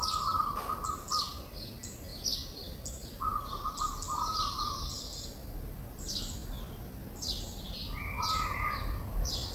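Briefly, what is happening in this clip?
Birds chirping with many quick high notes.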